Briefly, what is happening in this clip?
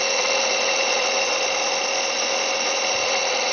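Mico Collet A015 gear shaper cutter grinder running, a steady machine hum with several tones.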